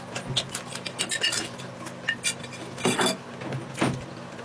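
Eating sounds: a metal fork clicking against a plate of spicy ramen noodles as they are forked into the mouth and chewed. A louder noisy sound comes just after three seconds in, with a smaller one about a second later.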